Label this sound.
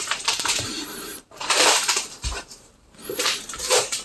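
footsteps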